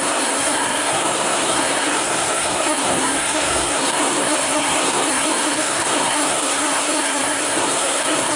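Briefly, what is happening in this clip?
CNC lathe machining a metal part, its spindle and rotating cutting tool running steadily: a constant machine hum with a high hiss that does not change in pace or level.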